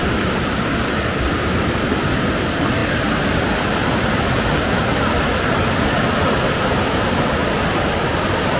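Steady, unbroken rush of falling water from a waterfall or fast mountain stream.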